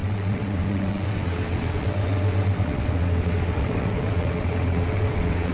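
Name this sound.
traffic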